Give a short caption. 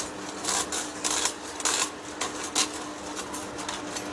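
Heavy-duty lathe running with a steady hum, over which come irregular metallic clinks and knocks.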